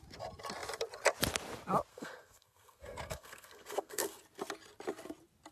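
Irregular scrapes, clicks and knocks of hands fumbling one-handed to hook a plywood birdhouse lid's wire loops into place, with rubbing close against the microphone.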